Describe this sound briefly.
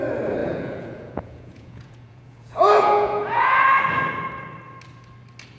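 Kendo kiai shouts with two strikes: a long held shout.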